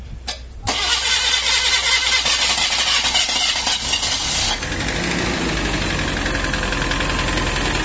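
Mitsubishi Pajero Mini's 659 cc four-cylinder engine being started: a click, then the engine catches about half a second in and runs with a bright, busy sound, settling into a steady idle about four and a half seconds in.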